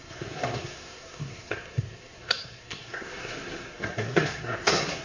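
Wooden chess pieces set down and moved on a wooden board: several sharp, separate clicks and knocks, the loudest two close together about four to four and a half seconds in.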